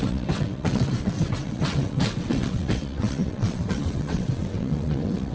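Indian express passenger train running at speed: a steady low rumble of the coaches with frequent irregular clacks of the wheels over the rail joints, heard close from an open coach doorway.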